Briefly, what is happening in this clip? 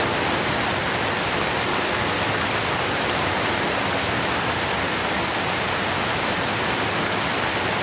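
Heavy rain falling steadily: a dense, even hiss of drops with no breaks and no thunder.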